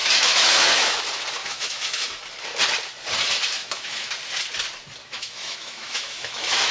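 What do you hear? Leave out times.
Paper wrapping being ripped and crumpled off a cardboard box by hand.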